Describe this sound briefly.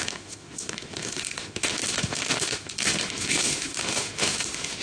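Plastic treat pouches crinkling and tearing as they are opened and handled.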